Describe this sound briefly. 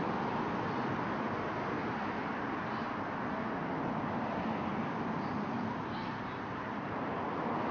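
Road traffic: cars driving past on a wet road, a steady tyre noise that swells and fades as vehicles go by.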